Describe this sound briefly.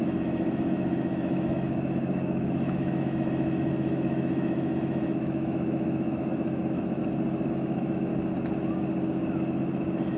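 Steady drone of a ship's diesel engine running at constant speed, one unchanging low pitch.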